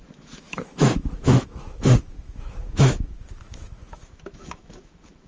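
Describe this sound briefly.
Skis crunching and pressing through deep snow.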